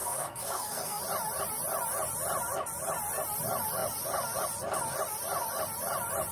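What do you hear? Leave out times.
Paint spray gun spraying roof paint.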